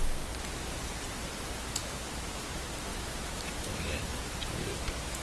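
Steady hiss from the recording's microphone noise. A short low thump comes about a third of half a second in, and a few faint clicks of computer-keyboard typing follow.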